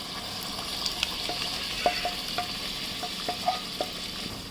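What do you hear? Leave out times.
Tomato curry gravy bubbling in a pan with a steady sizzling hiss.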